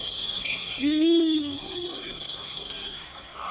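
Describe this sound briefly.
Woodland wildlife sounds.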